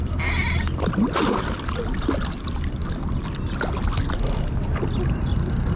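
Hooked trout splashing at the water's surface as it is played in close to the bank on a light spinning rod, with a sharp click about two seconds in.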